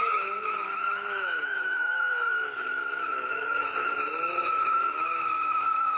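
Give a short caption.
Sport bike's rear tyre squealing in a long steady screech as the bike slides round in tight circles, over the engine's revs rising and falling.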